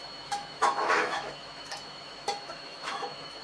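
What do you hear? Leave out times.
Metal spoon clinking and scraping against the inside of a pressure cooker pot while stirring a thick curry: irregular clicks and knocks.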